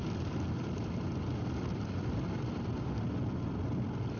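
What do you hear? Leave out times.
Steady road noise of a car driving at highway speed on a wet road, heard from inside the cabin: a constant low rumble of engine and tyres with a hiss over it.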